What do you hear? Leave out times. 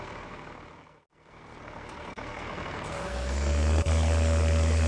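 Combine harvester engine running, its pitch wavering up and down.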